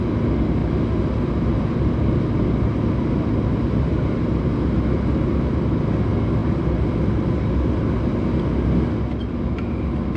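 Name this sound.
machine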